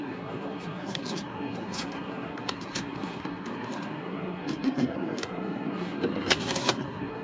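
Masking tape being pressed and smoothed onto a caravan sunroof by hand: light crinkles and sharp little clicks of fingers and tape against the panel, a cluster about five seconds in and the sharpest near the end. A steady background hiss runs underneath.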